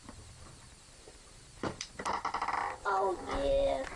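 Small pool balls on a mini pool table: a sharp cue strike about two seconds in, then a quick clatter of clicks as the racked balls scatter on the break.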